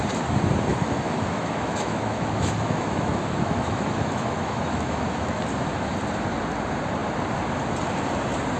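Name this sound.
traffic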